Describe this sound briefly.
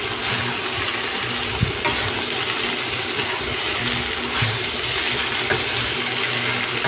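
Chopped cabbage, carrots and chicken sizzling in a frying pan, a steady hiss.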